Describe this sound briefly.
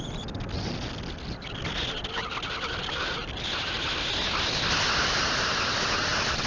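Wind buffeting a handheld camera's microphone on a moving bike.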